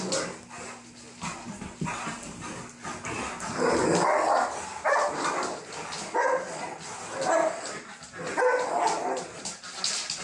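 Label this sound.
dog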